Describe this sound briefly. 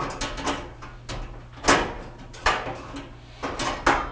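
Gas range's control panel being worked onto its mounting slots and tabs: a string of clicks, knocks and rattles as the panel is pushed and shifted into place.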